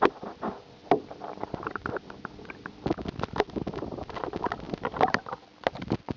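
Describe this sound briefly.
Muffled water sloshing and gurgling in a bathtub, with many irregular clicks and knocks, as muscovy ducklings paddle around a camera held at or under the water surface.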